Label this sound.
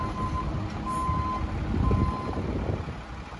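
truck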